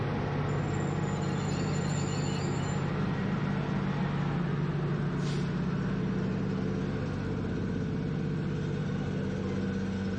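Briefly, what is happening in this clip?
CFR electric locomotive standing at the platform with its equipment running: a loud, steady, low hum from its transformer and cooling blowers.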